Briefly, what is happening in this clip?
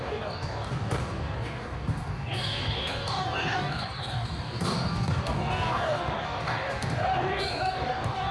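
Indoor volleyball being played.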